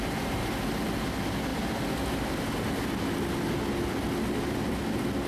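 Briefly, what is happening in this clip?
A ferry's engines droning steadily as the ship manoeuvres into port.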